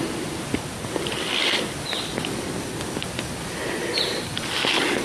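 Footsteps crunching on dry leaves and soil, with two louder rustles a few seconds apart and scattered small ticks. A bird gives short falling chirps four times.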